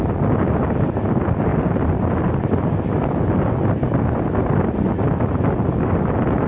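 Wind buffeting the microphone held out of a moving passenger train, over the steady running noise of the train on the track.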